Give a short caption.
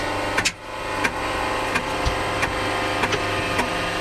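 A hydraulic press's pump motor runs steadily under load as the press crushes a large wax candle. Scattered sharp cracks and snaps come from the wax breaking apart.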